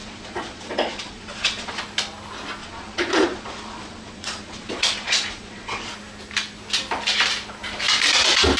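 Scattered clicks, taps and small clinks of a leashed corgi in a harness moving about on a hardwood floor, with a denser, louder flurry of them near the end.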